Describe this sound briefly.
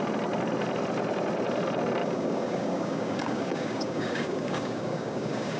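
Steady rush of water and light wind aboard a sailboat moving slowly through calm water.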